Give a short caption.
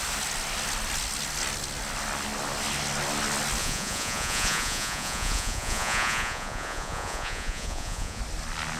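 Cessna 208B Grand Caravan's single PT6A turboprop engine running as the plane taxis: a loud, steady turbine hiss and propeller noise over a low rumble.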